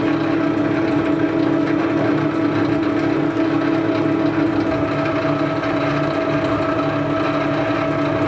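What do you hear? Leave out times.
Electric rice-flour mill running loud and steady, its motor humming as it grinds soaked rice into flour.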